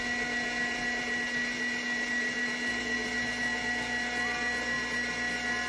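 Electric stand mixer running steadily with a whining motor, its beater creaming margarine, butter and powdered sugar in a stainless steel bowl. The sound dips briefly just before the end.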